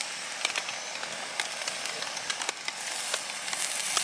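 Beef skirt steak sizzling on a small wire grill, with scattered crackles and pops. The sizzle grows louder about three seconds in.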